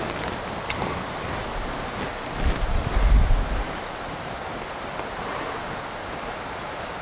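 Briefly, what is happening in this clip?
Steady outdoor rush of wind and flowing creek water.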